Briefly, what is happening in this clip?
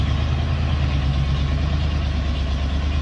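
Diesel engine of a heavily loaded log truck running under load as it crawls past at close range.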